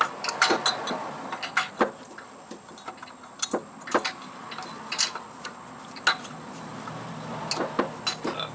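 Irregular metallic clicks and knocks of a motor mount bracket, bolts and hand tools being handled and fitted in a car's engine bay, with a faint low hum in the second half.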